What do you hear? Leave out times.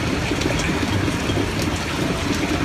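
Hard rain.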